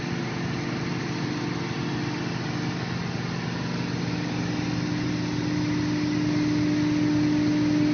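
MultiCam 3000 Series CNC router running a sample shape in the air without cutting: a steady machine whine over an even hum and hiss. The whine grows a little louder about halfway through as the head moves.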